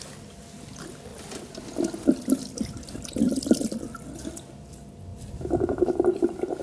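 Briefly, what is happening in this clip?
Handheld shower sprayer spraying water onto wet hair over a salon backwash basin to rinse out shampoo.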